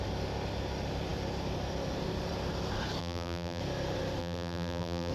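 Motorcycle engine running steadily while riding, with wind and road noise; a short click a little before the end.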